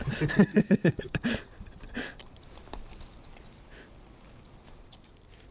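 Hands unhooking a small, freshly caught Arctic char: scattered light clicks, taps and rustles, busiest in the first couple of seconds, with a steady hiss coming in near the end.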